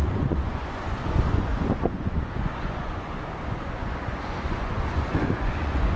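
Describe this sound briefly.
City road traffic going by, with a steady noisy rush and heavy low rumble. Now and then a passing vehicle's engine rises in pitch as it speeds up.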